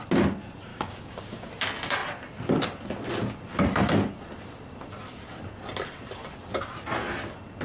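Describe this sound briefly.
Plastic parts of a Revair hair dryer being handled and set down on a wooden desk: irregular knocks and clatter, with rubbing and rustling of its fabric cover and corrugated hose.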